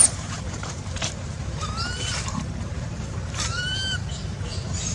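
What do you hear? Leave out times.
Baby macaque calling.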